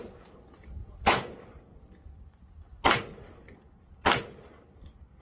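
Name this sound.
handgun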